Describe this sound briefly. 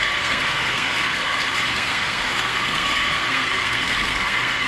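Model freight train running on the layout track: a steady whirring and rolling noise from the locomotive's motor and the wagons' wheels on the rails.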